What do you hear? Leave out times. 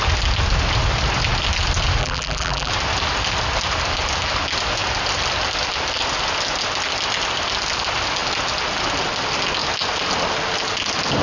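Steady rain falling, with thunder rolling over it.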